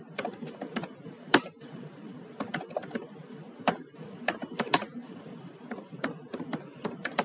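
Computer keyboard typing: irregular keystrokes, some single and some in quick runs, with short pauses between words of code.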